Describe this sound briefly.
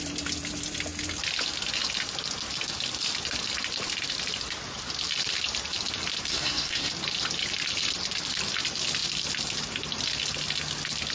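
Water running from an outdoor standpipe tap and splashing as raw chicken pieces are rinsed by hand in a metal pot.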